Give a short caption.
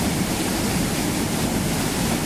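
Small waterfall, a heavy flow of water pouring over a rock ledge and crashing into a foaming pool. The rush is loud and steady throughout.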